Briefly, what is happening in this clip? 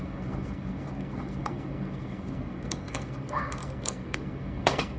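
Scattered sharp metallic clicks and taps as a screwdriver and locking pliers work on the screws and top covers of a 2001 Suzuki Bandit 1200S carburetor bank resting in an aluminium foil pan.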